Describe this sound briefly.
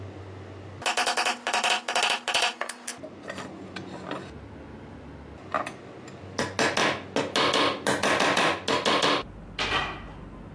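Hand tools working aluminium bar.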